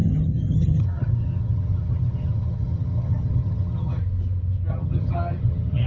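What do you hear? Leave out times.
A rock-crawling Jeep's engine revving up and down as it climbs slickrock, its pitch rising and falling in slow swells.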